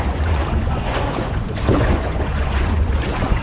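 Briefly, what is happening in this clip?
Kayak paddle strokes splashing in canal water, one after another, with wind buffeting the microphone at times.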